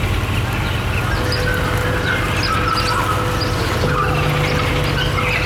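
Birds chirping in short, scattered calls over a steady low background hum.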